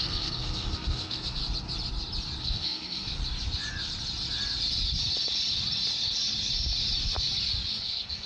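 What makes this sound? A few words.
weaver birds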